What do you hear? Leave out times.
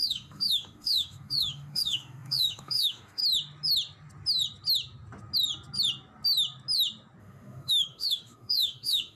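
Red junglefowl chick's distress peeping.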